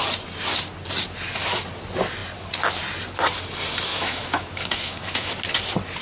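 Pet brush stroking a cat's fur: a run of short brushing swishes about two a second, then a few sharper ticks from about two and a half seconds in.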